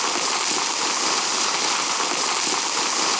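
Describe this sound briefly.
Fine sand pouring in a steady, even hiss that never breaks or changes.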